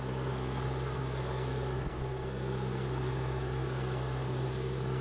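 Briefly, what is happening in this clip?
Compact farm tractor's diesel engine running steadily under load while the wheels churn through flooded paddy mud and water.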